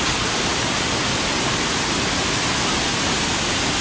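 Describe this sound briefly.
Rain-swollen waterfall cascades and rapids rushing over boulders: a loud, steady wash of fast, strong water.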